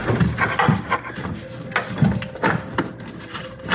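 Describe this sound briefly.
Irregular clicking, crackling and rustling of a car's wiring harness being worked apart by hand as the plastic loom is stripped off the wires.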